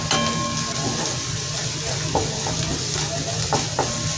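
Chopped onion, green chilli and beans sizzling softly in hot oil in a metal kadhai, stirred with a flat spatula that scrapes along the pan and knocks against it a few times, the pan ringing faintly after one knock.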